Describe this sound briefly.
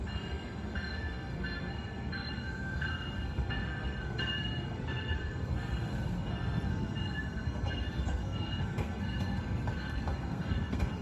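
San Diego MTS light-rail trolley rolling past the platform.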